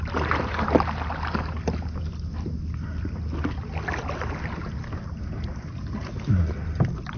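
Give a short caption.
Kayak paddle dipping and stroking through calm lake water, with splashing and dripping from the blade over a steady low hum.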